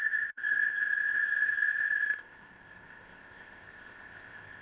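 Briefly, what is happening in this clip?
Two American toads trilling.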